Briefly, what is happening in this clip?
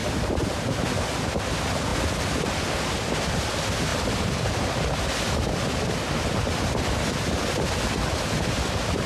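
Wind buffeting the microphone in uneven gusts over the steady rush of the sea, heard from a moving ferry.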